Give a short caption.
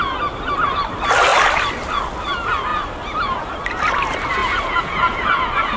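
A flock of gulls calling without pause, many short overlapping cries. A few brief splashes of waves on the rocky shore cut through.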